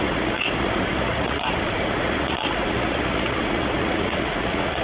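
A few faint computer mouse clicks, the clearest three about a second apart and two softer ones later, over near silence.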